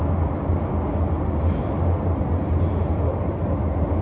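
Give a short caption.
Interior of an MTR Metro-Cammell M-Train carriage running through a tunnel: a steady, loud rumble of wheels on rail and running gear.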